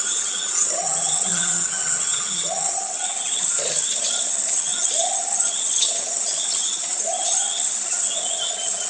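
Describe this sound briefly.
Tropical rainforest ambience: a steady high insect buzz.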